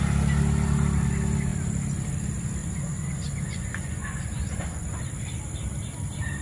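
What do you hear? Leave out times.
Outdoor field ambience.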